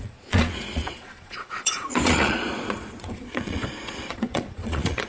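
Hands handling an Efergy plastic clip-on current sensor and its cable: a sharp click about half a second in, two more clicks around one and a half seconds in, and light rustling.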